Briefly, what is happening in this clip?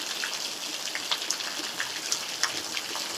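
Steady rain falling, a constant hiss with many individual drops ticking sharply at random.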